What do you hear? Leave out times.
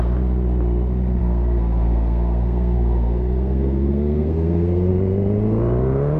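Kawasaki Ninja H2's supercharged inline-four engine pulling away under throttle.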